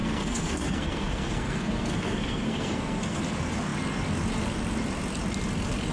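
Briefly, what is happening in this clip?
Steady road and traffic noise with a low rumble.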